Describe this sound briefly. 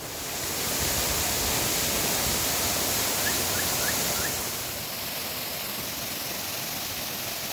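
Steady rush of falling and flowing water at a waterfall.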